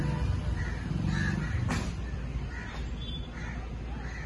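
Crows cawing, a string of short calls about a second apart, over a low background rumble that eases after about two seconds; a single sharp click about two seconds in.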